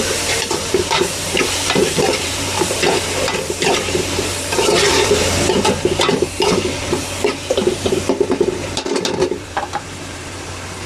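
A metal spoon scraping and stirring onions, tomatoes and green chillies frying in oil in an aluminium pot, with a steady sizzle. The stirring strokes stop about nine and a half seconds in, leaving the quieter sizzle of the onion-tomato base cooking.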